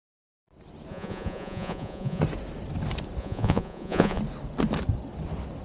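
Footsteps on a snow-covered wooden stairway: about six irregular steps, over a steady low rumble that starts under a second in.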